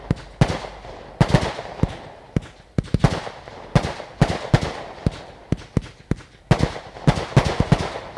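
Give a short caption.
Lesli Dezemberfest 512-shot, 20 mm calibre firework battery firing shot after shot.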